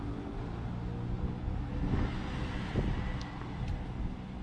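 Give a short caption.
A motor engine running with a steady hum over outdoor background noise.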